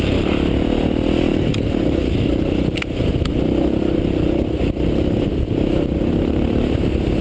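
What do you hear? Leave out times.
Honda XR400's air-cooled single-cylinder four-stroke engine running under load on a trail ride, its revs rising and falling through the gears, with a few sharp knocks over the rough ground.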